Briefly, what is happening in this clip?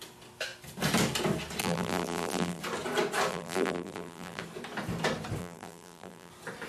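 Microwave oven's plastic door-interlock switch block being fitted back into its sheet-metal cabinet: two isolated clicks.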